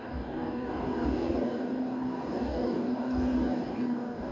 Sound effects > Vehicles
Tram passing by at moderate speed (30 kph zone) on a track embedded in asphalt. Recorded in Tampere, Finland, in December 2025 in a wet weather with mild wind. May contain slight background noises from wind, my clothes and surrounding city. Recorded using a Samsung Galaxy A52s 5G. Recorded for a university course project.